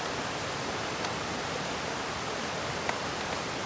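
A few faint crackles from kindling catching fire in a small steel fire box, over a steady rushing hiss.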